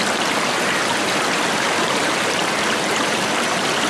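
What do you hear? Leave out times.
Fast-flowing river rushing over stones: a steady, even sound of running water.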